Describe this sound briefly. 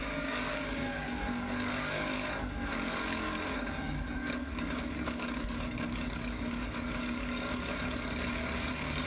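Citroën 2CV cross race car's air-cooled flat-twin engine running hard under racing load, heard from inside the cabin, its revs rising and falling as the driver accelerates and lifts off, with a few short dips in engine note.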